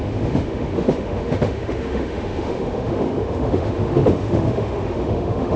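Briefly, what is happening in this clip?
Indian Railways LHB passenger coach rolling over a steel truss bridge: a loud rumble and clatter of wheels on rails.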